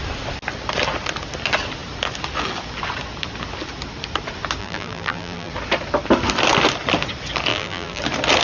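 A crinkly plastic snack-chip bag being handled and lifted by a small child, crackling on and off, loudest about six and a half seconds in and again near the end.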